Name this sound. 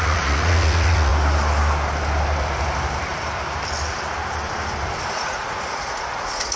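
road traffic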